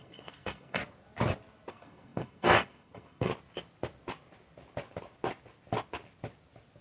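Two homemade cardboard spinning tops (Beyblades) clashing as they spin, a string of short, light clacks at irregular intervals that come faster from about halfway on.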